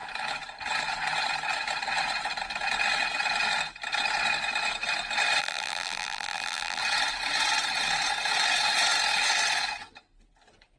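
Manual chain hoist worked by its hand chain, a continuous ratcheting clatter of chain links and pawl as it lowers the sling load of a Bridgeport mill table. It stops abruptly shortly before the end, as the sling goes slack.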